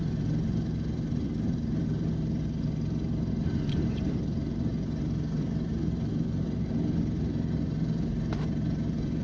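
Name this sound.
concrete mixer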